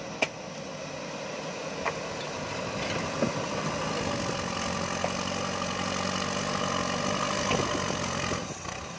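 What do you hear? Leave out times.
JCB backhoe loader's diesel engine working hard, its pitch dropping and climbing again several times as the loader bucket pushes and lifts gravel.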